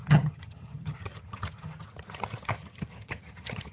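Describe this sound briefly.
Crinkling and tearing of paper wrapping and tape as a heavily taped small parcel is unwrapped by hand.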